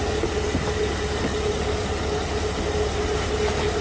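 A 2008 Honda Odyssey's J35 3.5-litre V6 idling steadily at operating temperature, a low even hum.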